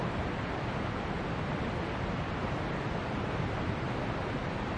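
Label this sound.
creek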